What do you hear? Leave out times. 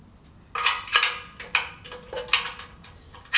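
Irregular metallic clinks and taps of a small bolt and hand tool against the Fiat 500 engine's metalwork, with a faint ringing note.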